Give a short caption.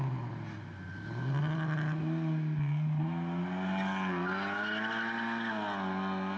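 Lada 2104's four-cylinder engine revved hard and lifted off over and over as the car is thrown through a cone slalom, the engine pitch rising and dipping with each turn.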